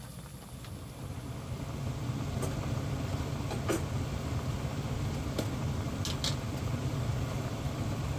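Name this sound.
cooking pot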